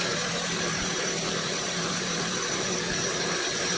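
Small milling machine running with a steady motor hum while an end mill cuts along the side of a slot as the table is fed.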